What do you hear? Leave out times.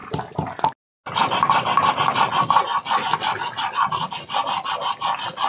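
Stone roller crushing whole garam masala on a stone grinding slab (shil-nora), a fast run of sharp knocks. After a brief break, the stone is rubbed back and forth over the slab, grinding the spices to a paste with a quick, gritty scraping.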